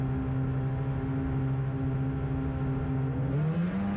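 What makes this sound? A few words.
snowmobile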